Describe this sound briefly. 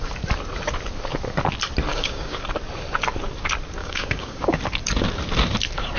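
Close-up chewing of a mouthful of rice and curry eaten by hand, with many sharp clicks from the mouth.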